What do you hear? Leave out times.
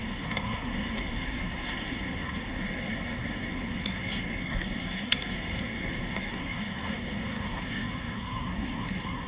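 Boat's outboard motor running steadily at trolling speed, an even drone with a constant pitch, over a low rush of water and wind. A few faint clicks are heard.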